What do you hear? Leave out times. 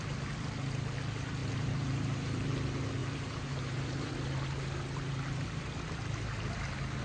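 Floodwater running and trickling over a broken road edge, with a steady low hum underneath.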